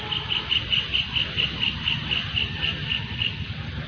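An insect chirping in a quick even series of short high notes, about four to five a second, slowing slightly and stopping near the end. Under it, a steady low rumble of wind on the microphone.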